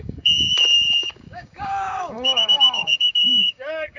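Two blasts of a coach's whistle, the first steady and just under a second long, the second about a second and a half later with a rapid trill; players shout and yell around them.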